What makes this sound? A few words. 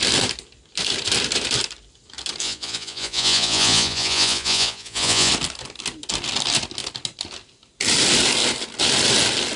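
plastic bag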